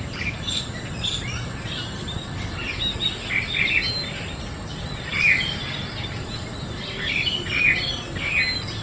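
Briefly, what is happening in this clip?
A flock of scaly-breasted munias calling.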